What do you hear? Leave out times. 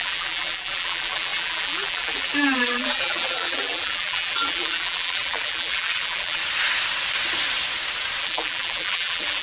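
Spice paste sizzling as it fries in oil in a metal wok, with a metal spatula scraping through it and tapping against the pan now and then.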